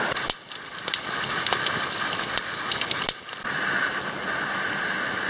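Footsteps crunching in snow at first, then a wood campfire crackling with a few sharp, separate pops, then a quiet steady hiss.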